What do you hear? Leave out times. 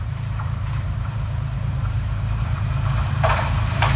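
A GEU-20 diesel-electric locomotive running through.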